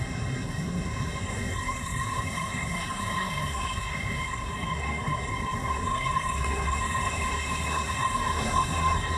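An LNER Azuma (Hitachi) train running slowly alongside a platform, with a steady rumble of wheels on rail. A thin, steady high whine joins in about half a second in, and the low rumble grows heavier in the second half.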